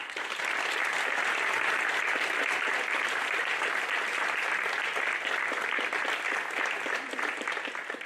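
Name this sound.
applause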